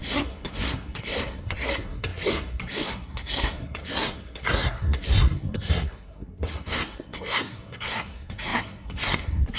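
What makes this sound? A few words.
hoof rasp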